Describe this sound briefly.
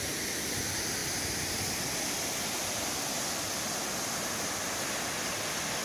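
Waterfall pouring over a rock ledge into a pool.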